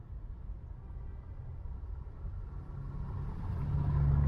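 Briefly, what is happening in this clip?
City traffic ambience.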